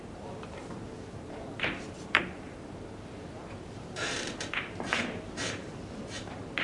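Billiard shot on a carom table: the cue striking the ball and then ball-on-ball clicks as the balls run across the table, heard as a handful of sharp knocks spread over several seconds.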